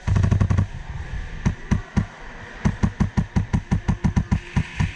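Airsoft rifle firing: a quick volley at the start, a few single shots around two seconds in, then a steady string of about seven shots a second.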